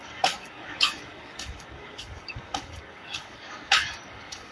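Footsteps on a tiled walkway: a series of sharp clicks at an uneven walking pace, about one every half second to second, the loudest about four seconds in.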